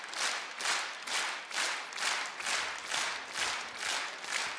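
Audience clapping in unison, a steady rhythm of a little over two claps a second.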